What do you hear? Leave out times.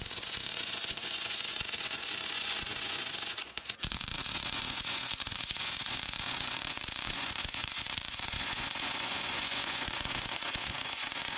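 JEGS solid-wire MIG welder arc crackling steadily as steel is welded.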